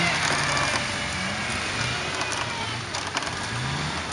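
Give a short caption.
Off-road 4x4 engine running through mud, its note rising and falling as the throttle is worked, with people's voices over it.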